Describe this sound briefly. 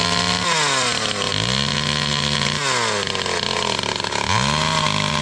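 Gas chainsaw cutting brush and small saplings close to the ground.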